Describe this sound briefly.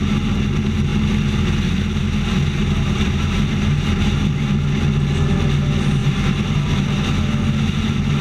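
Motorcycle engine running steadily at highway cruising speed, heard close up from a camera mounted on the bike, with a constant rush of wind and road noise over it.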